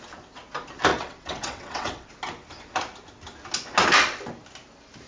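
The plastic trim panel of a GE microwave door being pried off with a screwdriver, its clips snapping loose: a string of sharp plastic clicks and knocks, the loudest about four seconds in.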